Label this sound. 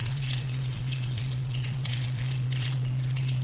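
crackling noise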